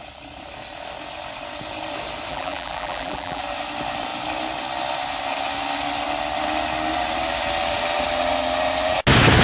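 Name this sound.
rain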